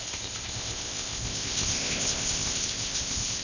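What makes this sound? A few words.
pouring water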